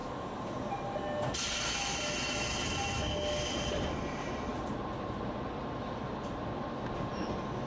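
Steady onboard sound of a JR 205 series 600 subseries electric train. About one and a half seconds in, a sudden loud rush of noise breaks in, fades over about two seconds and cuts off.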